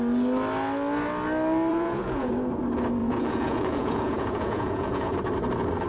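Lamborghini Gallardo Super Trofeo Stradale's V10 through a straight exhaust, heard from inside the cabin under full-throttle acceleration. The note climbs, drops sharply at an upshift about two seconds in, then holds a steadier note.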